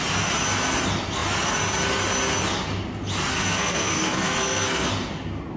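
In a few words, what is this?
vacuum cleaner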